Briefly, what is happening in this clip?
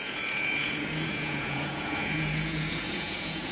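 Toy train running past on plastic track, with a string of chime-like ringing tones that step from pitch to pitch over a low motor hum and a few clicks.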